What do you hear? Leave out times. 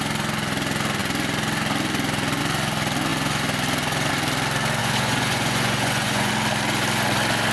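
Small petrol engine of a walk-behind rotary tiller running steadily under load as its tines work through wet paddy mud.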